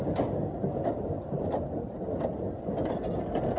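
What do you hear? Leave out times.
Tractor-drawn New Holland 575 small square baler and 1970s McConnel bale packer working together: a steady mechanical running noise with frequent clicks and knocks of the moving parts.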